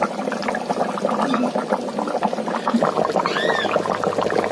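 Fish curry bubbling in a pan over a wood fire, a steady run of small pops and crackles. Two short calls from an animal, each rising then falling in pitch, come about three and a half seconds in and again at the end.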